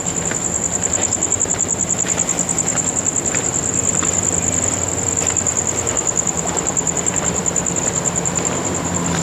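Crickets trilling steadily, a continuous high-pitched rapid pulsing, with faint scattered footsteps and a low steady hum underneath.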